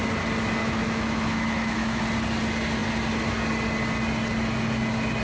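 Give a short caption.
Fire engine's diesel engine running steadily, a constant drone with a steady hum.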